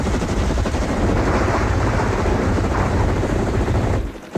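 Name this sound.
gunfire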